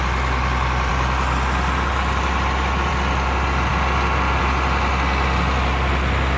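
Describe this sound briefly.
John Deere 4440 tractor's six-cylinder diesel running steadily while pulling a working round baler, growing louder as the rig draws nearer.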